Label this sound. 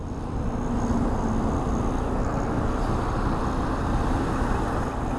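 motorcycle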